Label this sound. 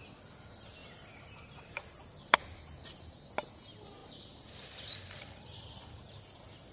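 rooster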